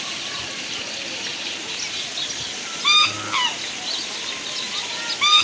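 Waterfowl giving loud honking calls: one a few seconds in and another near the end. The calls stand out over a steady wash of falling water and faint small-bird chirping.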